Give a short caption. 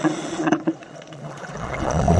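Scuba regulator breathing underwater: a brief hissing inhale through the demand valve.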